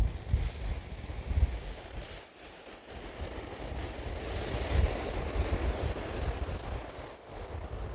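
Wind buffeting the microphone over surf on the beach, with a wave breaking and washing up the shore about three seconds in, swelling and then fading over a few seconds.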